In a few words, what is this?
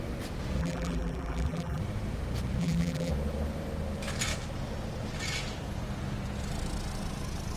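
car engine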